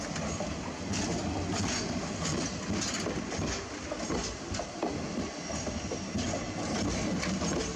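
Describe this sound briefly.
Passenger train coaches running past close by, the wheels clattering over the rail joints in a continuous clickety-clack over a heavy rumble.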